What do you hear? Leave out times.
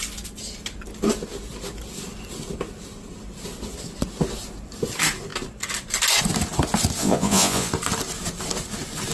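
Cardboard shipping boxes being folded and handled, with scraping, rustling and light knocks.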